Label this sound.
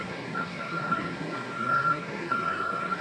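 back-up alarm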